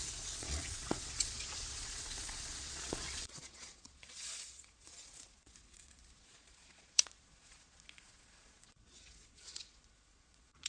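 Yeasted doughnuts frying in hot canola oil: a steady sizzle with scattered pops that cuts off about three seconds in. Then quieter crackling and tearing as a fried doughnut is pulled apart with gloved hands, with one sharp click about seven seconds in.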